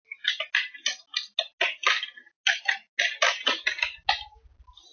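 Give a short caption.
Computer keyboard typing: a quick, irregular run of faint keystroke clicks.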